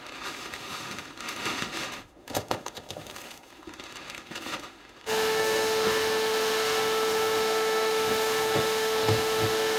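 Irregular scrapes, cracks and rustles of material being pulled out by hand. Then, about halfway through, an electric motor switches on abruptly and runs steadily with a loud, steady mid-pitched whine.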